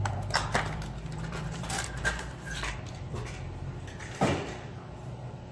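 Clear hard-plastic clamshell packaging of a new 2.5-inch SSD being pried open and handled: a string of sharp plastic clicks and crackles, the loudest about four and a half seconds in.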